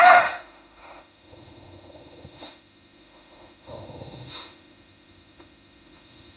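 English bulldog giving one loud, sharp bark about half a second in, then grumbling low growls twice, the second about four seconds in.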